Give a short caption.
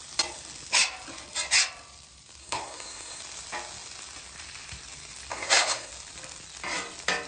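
A metal spatula scrapes across the steel plate of a Blackstone griddle in clusters of quick strokes as shredded hash-brown patties are flipped.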